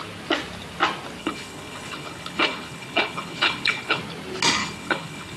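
Metal fork and spoon clinking against a ceramic soup bowl in a dozen or so light, irregular clicks, with one sharper clink about four and a half seconds in.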